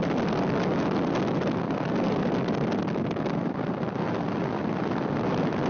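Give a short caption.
Wind rushing and buffeting the microphone of a camera in a moving vehicle, over the vehicle's engine and road noise.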